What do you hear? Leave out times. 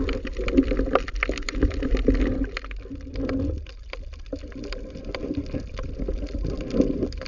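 Underwater sound picked up by a camera below the surface.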